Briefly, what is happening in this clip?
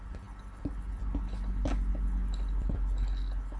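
Computer mouse clicking.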